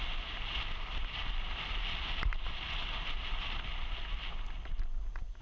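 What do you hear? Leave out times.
Wind buffeting the microphone of a camera riding on a moving bicycle: a loud, steady rushing with a deep rumble underneath.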